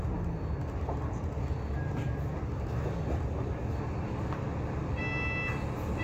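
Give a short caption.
Cabin noise of an Alexander Dennis Enviro500 MMC double-decker bus under way: the diesel engine and drivetrain drone.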